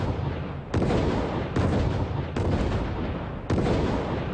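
A string of sharp explosive bangs, about one a second, each trailing off into a rumble before the next one hits. These are the chemical-explosive charges of the Orion free-flying test model going off one after another to push it upward.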